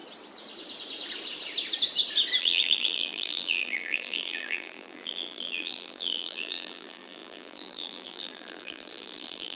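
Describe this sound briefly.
Birdsong: rapid runs of high chirps and trills over a faint steady background hiss.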